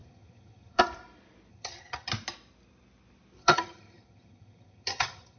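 Whole cooked tomatoes being put into a blender jar, knocking and clattering against the jar: four separate clusters of sharp knocks, a second or so apart.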